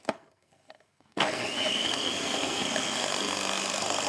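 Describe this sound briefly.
Electric food processor mincing raw chicken meat to a paste.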